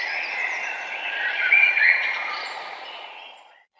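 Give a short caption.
Birdsong ambience: many small birds chirping in clusters over a steady background hiss.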